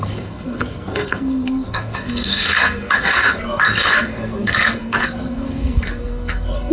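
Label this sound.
trowel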